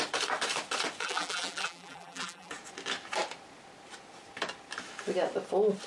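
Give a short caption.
A tarot deck being shuffled by hand.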